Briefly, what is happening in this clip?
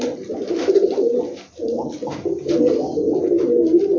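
A flock of domestic pigeons cooing continuously, many calls overlapping into one steady chorus in a small enclosed loft. A few short sharp clatters break in.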